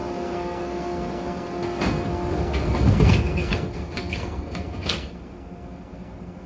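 Pneumatic passenger doors of a JR 415 series electric train sliding shut, with a heavy thud about three seconds in and a few sharp clicks and a brief hiss up to about five seconds, over a steady hum from the car.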